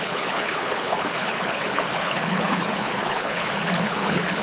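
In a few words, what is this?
stream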